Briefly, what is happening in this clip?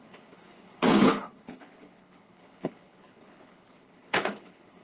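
Thumps and knocks of heavy bench equipment being handled on a wooden workbench.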